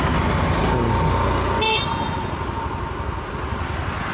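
Road vehicle rumble with a short horn toot about one and a half seconds in; the rumble eases after the toot.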